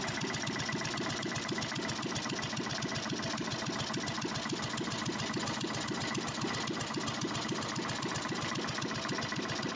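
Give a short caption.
1957 Cushman Husky single-cylinder four-stroke engine running steadily with an even firing beat.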